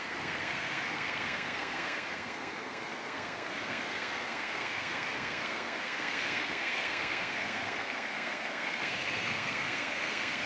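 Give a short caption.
Small mountain waterfall splashing down a rocky gully in a steady, even rush of falling water.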